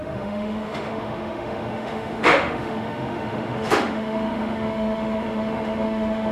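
SMW passenger elevator's drive running as the car descends: a whine of several tones that rises in pitch and levels off under half a second in, then holds steady over a low hum. Two sharp clacks ring out about two and three and a half seconds in.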